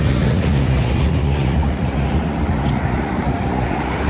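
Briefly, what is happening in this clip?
Town street ambience.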